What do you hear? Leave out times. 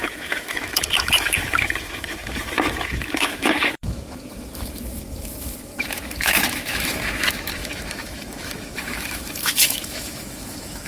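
Shallow muddy water sloshing and splashing, with a few sharper splashes scattered through.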